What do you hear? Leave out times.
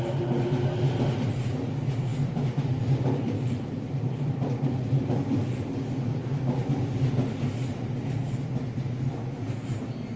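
Rinkai Line 70-000 series electric train pulling out and accelerating: the motor whine rises in pitch while the rumble of wheels on rail grows steadily louder as the cars pass.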